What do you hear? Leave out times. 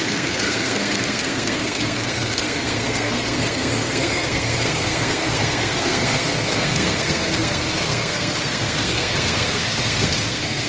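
Märklin H0 model of a BR 74 steam locomotive running with a freight train: a steady hum and rattle of the model's motor and wheels on the track.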